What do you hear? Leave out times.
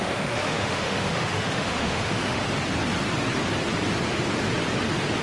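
Steady rush of water from a small cascading forest stream and waterfall.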